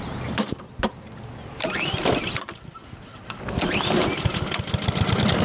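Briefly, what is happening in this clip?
Honda overhead-cam engine on a Husqvarna LC221A all-wheel-drive push mower being recoil pull-started from cold.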